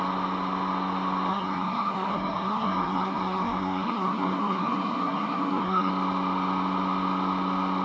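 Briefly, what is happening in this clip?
PowerKing PK0915 5-inch self-feed wood chipper, its gasoline engine running steadily.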